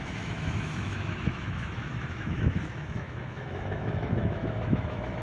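Steady low hum of an idling vehicle engine, with a few faint knocks.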